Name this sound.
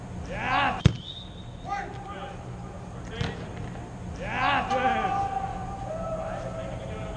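soccer ball kick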